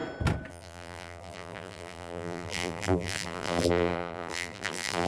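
The last shot of a rapid lever-action rifle string dies away. A few light metallic clicks of gun handling follow, then a pump-action shotgun fires twice, about a second and a half apart, each blast ringing on.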